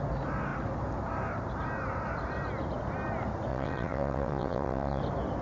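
A bird calling repeatedly in the distance: a run of short calls that rise and fall in pitch, a little more than one a second, dying away about two-thirds of the way through, over a steady low background hum.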